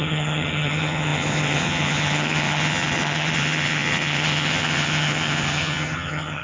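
Engine rumble of a passing vehicle, growing louder to a peak mid-way and then fading away near the end.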